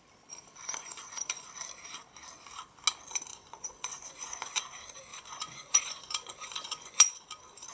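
Metal spoon stirring sugar and warm water in a glazed ceramic bowl, clinking and scraping against the sides at irregular intervals, with a few sharper clinks. The sugar is not yet dissolved.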